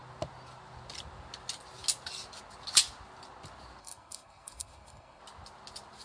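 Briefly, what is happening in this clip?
Pistol crossbow shooting.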